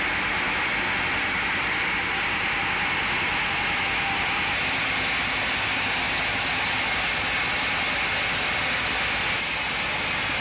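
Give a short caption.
Stationary engine driving a band sawmill, running steadily.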